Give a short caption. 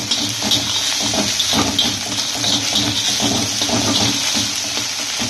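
Long-handled metal spatula scraping and clinking against an iron wok as scrambled egg is stir-fried, over a steady sizzle.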